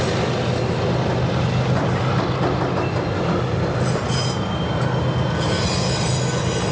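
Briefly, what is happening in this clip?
Freight cars of a mixed freight train rolling past at speed: a loud steady rumble and clatter of steel wheels on the rails, with faint high squealing tones now and then.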